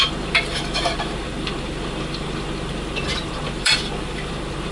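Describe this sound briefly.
Kitchenware clattering as soup is transferred from a pot into a glass jar: scattered sharp clinks and knocks of utensils against crockery, with a few short spells of pouring and scraping, over a low steady hum.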